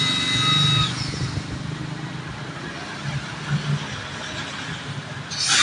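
Pressure washer spraying water onto a rubber intake hose: a high steady whine with spray hiss that stops after about a second when the trigger is released, then starts again near the end with a loud burst of spray hiss and the whine returning.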